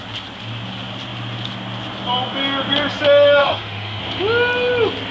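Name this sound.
voice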